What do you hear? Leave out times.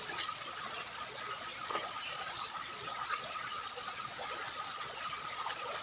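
Steady insect chorus.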